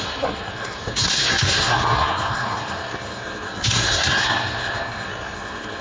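Kendo bamboo shinai strikes with stamping feet on a wooden gym floor: two pairs of sharp cracks, about half a second in and again about three and a half seconds in, each ringing briefly in the hall.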